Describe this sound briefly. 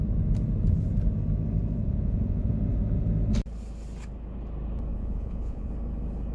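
Low, steady rumble of a car heard from inside its cabin.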